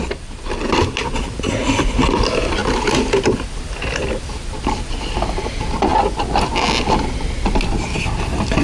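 Cardboard toy box being opened by hand, its folding tabs worked loose. The packaging rustles and crackles, with irregular sharp clicks and snaps, the loudest about one and three seconds in.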